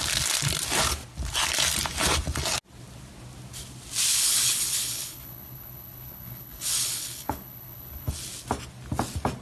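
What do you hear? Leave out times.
Iceberg slime crackling and crunching as fingers break its dried crust and stretch the foamy slime beneath: dense runs of quick crinkly crunches.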